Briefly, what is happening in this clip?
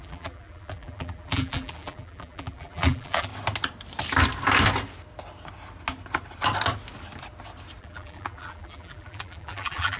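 Small cardboard trading-card box being opened by hand.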